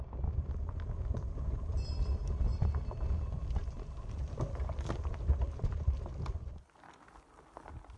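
Bicycle rolling fast over a rough stony dirt track, heard on a bike-mounted camera: heavy wind rumble on the microphone with the crunch and rattle of gravel under the tyres, and a brief high ringing tone about one and a half seconds in. About six and a half seconds in it cuts to a much quieter light breeze.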